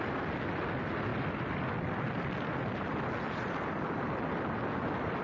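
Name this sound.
wind noise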